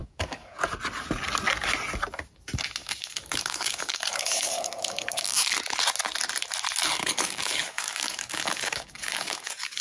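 Foil wrapper of a trading-card pack crinkling and tearing as it is opened by hand, a dense crackle of small clicks with a short pause about two and a half seconds in.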